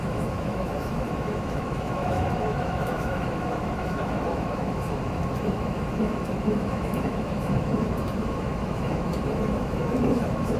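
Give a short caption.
Keihan Main Line electric train running at speed, heard from inside the passenger car: a steady rumble of wheels on rail and running noise, with a faint steady whine over it.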